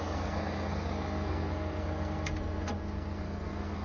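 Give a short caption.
Manitou MT733 telehandler's diesel engine running steadily at low revs.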